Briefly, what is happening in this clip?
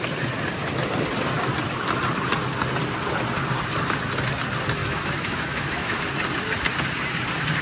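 Ride-on miniature railway train running steadily along its track, heard from on board.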